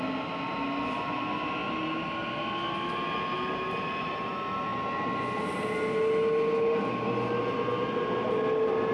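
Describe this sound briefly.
Shinbundang Line metro train running in a tunnel while it picks up speed. The traction motor whine climbs slowly in pitch over the rumble of the wheels on the rails, with a steady high tone held throughout.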